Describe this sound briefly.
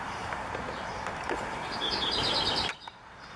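Birds calling over a steady outdoor background hiss.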